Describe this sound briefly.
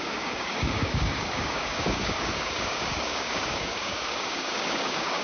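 Shallow creek water rushing over stones in riffles, a steady loud wash.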